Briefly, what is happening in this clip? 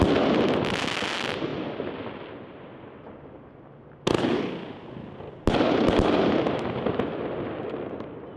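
A consumer fireworks fan battery (Rocket Fire Exklusiv) firing shot after shot.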